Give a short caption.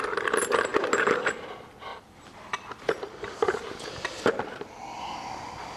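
Metal work noise at steel truck frame rails: hand tools and hardware knocking and clinking against the steel.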